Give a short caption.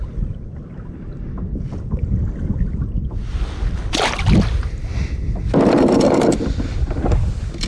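Wind on the microphone and water around a kayak hull.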